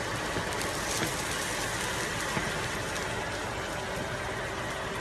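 Hot oil sizzling in a frying pan with hot dogs: a steady hiss with a few faint pops.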